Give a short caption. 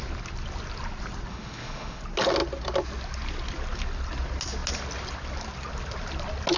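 A hand tool tapping and chipping at oysters on rock.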